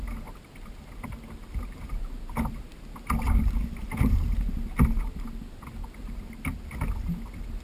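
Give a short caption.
Irregular knocks and bumps of gear being handled on a plastic sit-on-top fishing kayak, over an uneven low rumble.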